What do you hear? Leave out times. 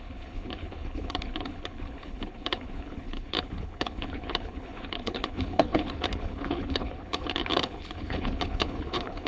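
Mountain bike rolling over a rough dirt singletrack, heard through a camera mounted on the bike: a dense, irregular clatter of rattles and knocks from the bike and mount over a continuous low rumble.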